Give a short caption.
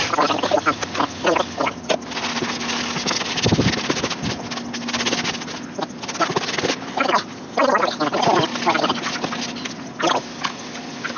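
Gloved hands working a damp sand, perlite and cement refractory mix in a plastic mixing tub: irregular gritty scraping and wet squishing, with louder stretches of stirring.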